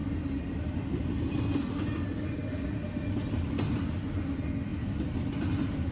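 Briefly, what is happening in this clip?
Intermodal freight train cars rolling past at speed: a steady, loud rumble of steel wheels on the rails, with irregular clacks from the wheels.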